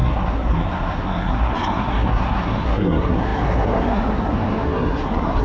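Steady background road traffic noise with a low rumble, and a faint short knock about two and a half seconds in.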